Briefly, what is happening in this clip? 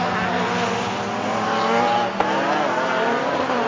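Saloon race car engines at high revs as cars climb past one after another, the engine notes rising and dipping with throttle and gear changes.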